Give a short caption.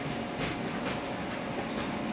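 Amtrak Amfleet passenger coaches rolling past: a steady rumble of steel wheels on rail with rapid clicking over the rail joints.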